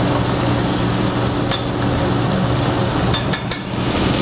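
Vindaloo sauce sizzling in a hot stainless steel pan while it is stirred with metal tongs, giving a few short clicks of metal on the pan. A steady low hum runs underneath.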